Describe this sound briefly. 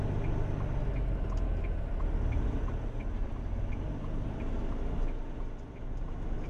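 Semi-truck diesel engine running, heard from inside the cab as the truck pulls away from a stop.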